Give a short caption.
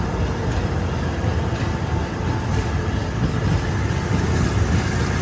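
Alsthom diesel locomotive and its train running on the rails, with a steady engine drone.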